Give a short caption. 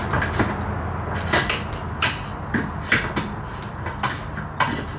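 Hand tools clinking on the metal trim-cylinder mounting hardware of a MerCruiser Alpha One Gen II outdrive: a string of irregular sharp metallic clicks and clanks.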